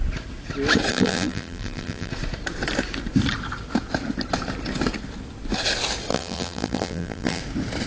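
Rustling and handling noise of an airsoft player moving through long grass with gear, broken by sharp cracks: two close together about a second in and one near the end.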